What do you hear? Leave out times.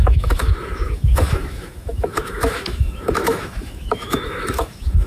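Fixed-blade knife whittling a small stick of wood: a run of short, irregular cutting and scraping strokes. Birds chirp in the background.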